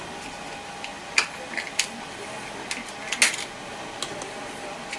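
Steady rain with irregular sharp taps of raindrops striking the window, a few in a handful of seconds, the loudest a little over a second in and about three and a half seconds in.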